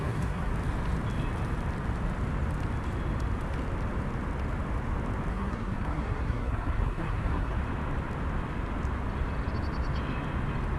Caputsteenpark, Mechelen, België - Caputsteenpark
[Zoom H4n Pro] Small park next to the Mechelen jail. Fragments of a conversation between a woman in the park and her husband behind the jail walls.